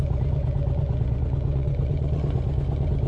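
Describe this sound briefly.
Harley-Davidson Street Glide's V-twin engine idling steadily with an even, pulsing beat.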